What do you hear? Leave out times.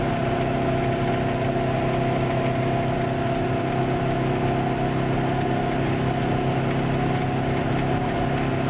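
Goggomobil's small air-cooled two-stroke twin engine running steadily under way at an even speed, with road noise.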